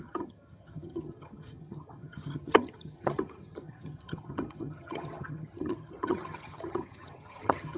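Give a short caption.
Fishing net being hauled wet over the side of a small boat: water splashing and dripping, with irregular knocks and clatters from the net and gear, and a faint steady hum underneath.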